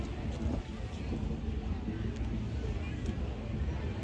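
Open-air market ambience: a steady low rumble of wind on the microphone, with faint distant voices and a few light ticks.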